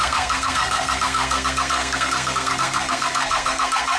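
Starter motor cranking a freshly rebuilt Toyota 5S-FE 2.2 four-cylinder in an even, rapid rhythm without the engine catching. The EFI fuel pump circuit is disconnected, so the engine turns over but does not fire.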